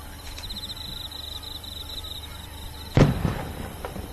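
A single aerial firework going off about three seconds in: one sharp boom with a short echo dying away. Two much fainter distant pops come before and after it.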